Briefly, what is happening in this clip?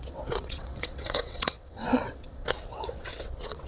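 Close-miked eating of crisp fried Mozambique tilapia (ikan mujair) and rice by hand: irregular chewing with many short crunches and mouth clicks.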